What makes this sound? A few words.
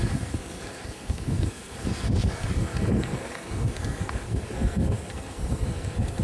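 wind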